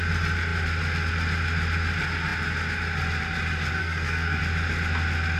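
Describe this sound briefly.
Bobcat skid-steer loader's engine running steadily as the machine pushes snow with a front blade, heard from inside the cab: a constant low drone with a steady higher whine over it.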